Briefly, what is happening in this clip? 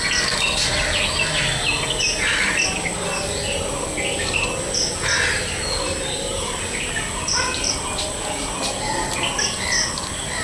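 Birds chirping faintly: many short, high calls scattered throughout over a steady background hiss.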